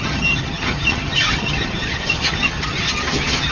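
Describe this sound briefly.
Manure spreader running: constant mechanical clatter of its moving parts, with irregular knocks and short high squeaks.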